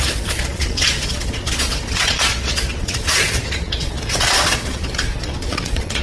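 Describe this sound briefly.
Foil wrapper of a Panini Prizm basketball card pack crinkling and tearing as it is ripped open by hand: an uneven run of sharp crackles.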